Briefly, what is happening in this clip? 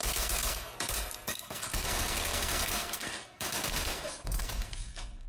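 Repeated bursts of rapid automatic gunfire, with short breaks between bursts.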